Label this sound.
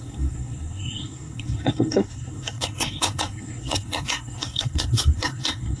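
hammer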